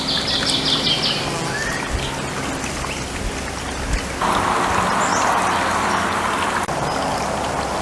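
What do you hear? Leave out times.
Outdoor garden ambience with a steady low hum, with small birds calling.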